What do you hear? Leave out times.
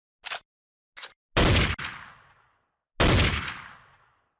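Three gunshots from a rifle or shotgun, each with a long fading echo.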